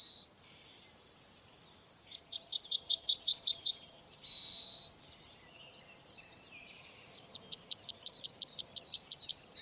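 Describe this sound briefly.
Birdsong.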